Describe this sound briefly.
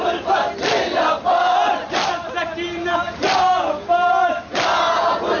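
A group of men loudly chanting a Shia mourning chant together while beating their chests in matam.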